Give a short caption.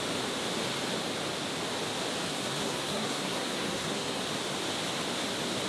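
Loud, steady rush of a mountain waterfall pouring down granite rock slabs.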